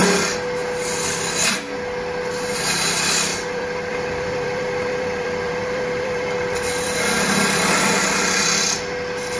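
A wood lathe spinning a wooden blank while a gouge makes light bevel-rubbing cuts, giving a continuous scraping hiss of shavings being peeled off that swells and eases with each pass, over a steady hum.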